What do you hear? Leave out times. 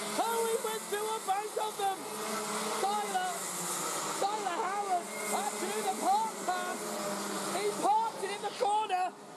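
A pack of Rotax Max 125 karts' single-cylinder two-stroke engines revving, many overlapping engine notes rising and falling as the karts brake into and accelerate out of the corners.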